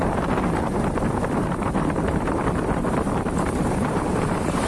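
Wind rushing over the microphone of a moving motorcycle, with the motorcycle's engine running steadily underneath.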